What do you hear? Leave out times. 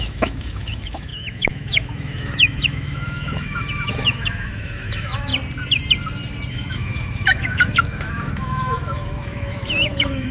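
Chickens clucking, with many short high chirps throughout and scattered clicks.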